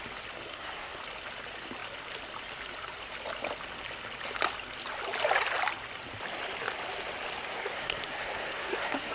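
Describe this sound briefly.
Shallow river water running steadily, with occasional short splashes and sloshes of feet wading through it.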